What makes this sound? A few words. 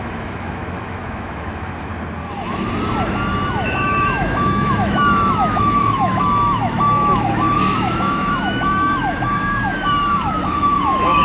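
siren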